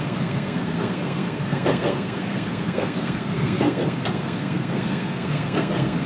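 Kominato Railway KiHa 200 diesel railcar running along the line, heard from inside the car: a steady low engine and running drone, with the wheels clicking over rail joints every second or two.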